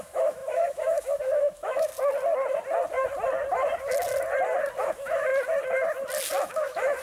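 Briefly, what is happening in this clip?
Rabbit hounds baying as they run a rabbit's track.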